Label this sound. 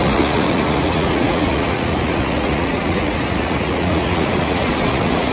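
rapids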